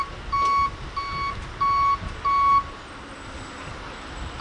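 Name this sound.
reversing alarm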